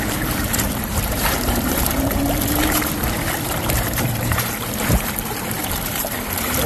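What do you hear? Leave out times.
Small inflatable electric boat cruising slowly: water washing and lapping along the hull.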